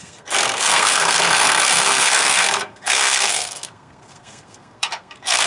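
Hand-held power tool running in bursts at a suspension ball joint: one long run of over two seconds, a shorter one, then two brief ones near the end.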